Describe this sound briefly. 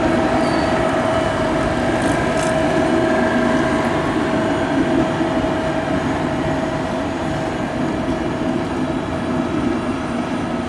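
Siemens Vectron electric locomotive and its passenger coaches rolling past over a railway bridge.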